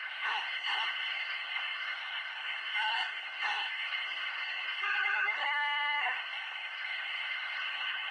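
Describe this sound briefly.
Diesel multiple unit engine sound from a Howes Models LokSound DCC decoder, played through the small speaker of a Hornby OO gauge AEC railcar model, running steadily.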